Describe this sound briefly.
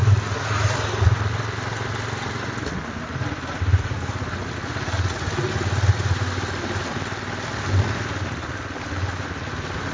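Motorcycle running on the move, with wind buffeting the microphone in irregular low thumps over a steady rushing noise.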